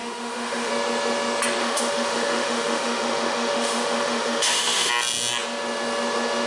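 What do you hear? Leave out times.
AC TIG welding arc on aluminum, buzzing steadily as the seam is welded.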